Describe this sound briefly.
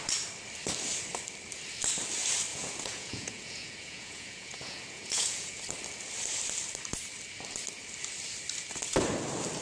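Bamboo burning in an open fire, its sealed stem sections bursting with sharp pops and cracks at irregular intervals, a few much louder than the rest, over a steady hiss of flames.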